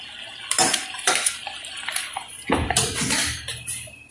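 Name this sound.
cooking pot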